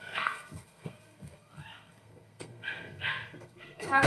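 A pet dog whining and yipping in several short, high-pitched calls, one sliding down in pitch, with a few soft knocks between them.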